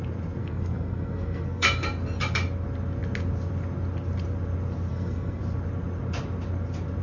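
A cat eating dry kibble from a bowl: a few sharp crunches and clicks, clustered around two to three seconds in and once more later, over a steady low hum.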